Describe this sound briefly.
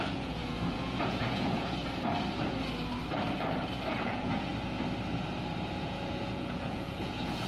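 Kobelco hydraulic excavator's diesel engine running under load, its pitch rising and falling as the hydraulics work, with frequent short knocks and cracks as the bucket pushes against an old oil palm trunk to fell it.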